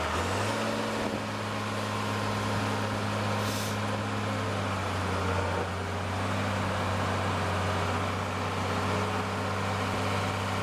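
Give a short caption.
2002 Komatsu D41P-6 crawler dozer's diesel engine idling.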